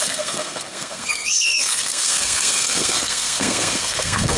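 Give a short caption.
Podenco Andaluz hunting dogs giving a few short, high-pitched yelps spaced through the stretch, over a steady rustling noise.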